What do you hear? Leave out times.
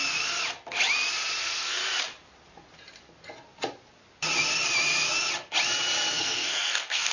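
DeWalt cordless drill boring dowel holes through the steel bushings of an aluminium dowelling jig into the edge of a pine board. It starts and stops in several short runs.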